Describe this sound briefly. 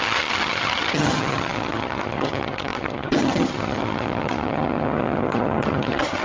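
Bruscella Fireworks aerial shells bursting in quick succession over a display.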